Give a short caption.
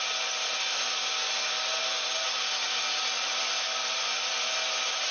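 Shop vacuum running steadily as dust collection on a Kreg pocket-hole jig, with a cordless drill boring pocket holes into a 2x4 under it.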